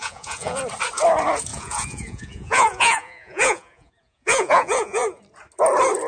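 Husky-type dogs barking and yipping while they play-fight, short pitched barks in quick runs, including three in a row about four and a half seconds in, with a brief lull just before.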